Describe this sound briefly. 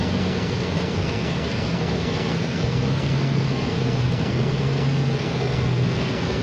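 Cabin noise inside a New Flyer XD40 diesel city bus under way: a steady engine drone mixed with road noise.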